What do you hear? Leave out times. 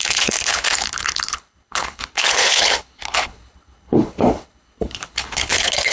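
Thin plastic piping bag crinkling and rustling in bursts with short pauses as it is handled, snipped at the tip with scissors and opened out into a cup.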